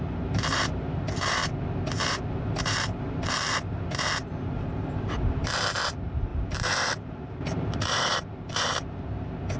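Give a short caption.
MIG welder stitch-welding a steel car sill panel.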